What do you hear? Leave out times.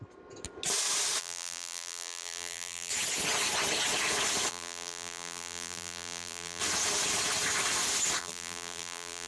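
Vevor Cut 50P plasma cutter cutting 3/8-inch steel angle at 40 amps.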